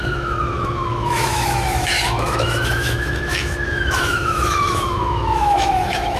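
A wailing siren, its single tone slowly rising and falling about every four seconds, with a few light taps over it.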